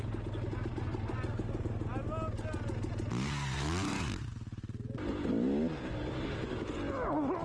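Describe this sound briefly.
Dirt bike engine running under way, its revs rising and falling.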